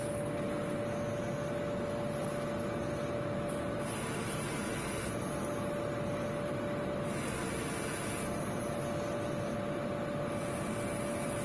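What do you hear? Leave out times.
16A20F3 CNC lathe machining a metal roller under flood coolant: the spindle and chuck running steadily with a constant hum and the hiss of coolant spray.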